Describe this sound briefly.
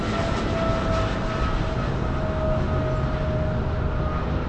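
Boeing 777 jet engines at takeoff power as the airliner lifts off and climbs overhead: a steady rumble under a strong high whine.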